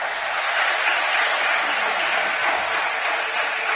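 Congregation applauding, starting suddenly and holding steady.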